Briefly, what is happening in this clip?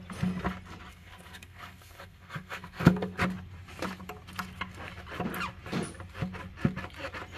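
Hands working around an engine's intake manifold and wiring harness: scattered clicks, taps and rattles of plastic and metal parts.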